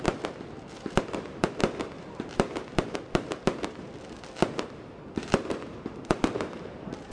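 Aerial fireworks bursting: a rapid, irregular barrage of bangs, several a second, with no gaps.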